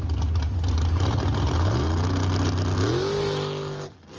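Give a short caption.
Small-tire drag car's engine running loud and steady.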